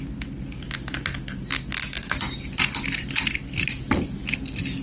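Plastic case of a Honda remote key fob being pried apart: a run of small sharp plastic clicks and cracks, starting about a second in and thickest in the middle, as the shell snaps open.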